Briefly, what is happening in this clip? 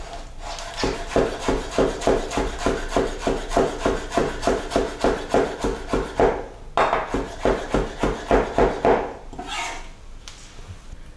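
Knife chopping fresh mint on a wooden cutting board.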